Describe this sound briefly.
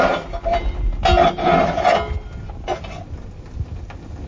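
Metallic clinking and scraping in a fireplace's embers and ash as foil-wrapped parcels are settled into the coals.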